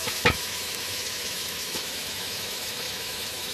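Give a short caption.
Raw meat sizzling as it fries in hot mustard oil with onions in an aluminium pot.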